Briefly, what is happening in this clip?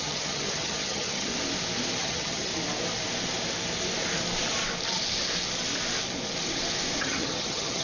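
Food sizzling steadily on a hot street-stall griddle, with a metal spatula clicking and scraping as the food is stirred and turned.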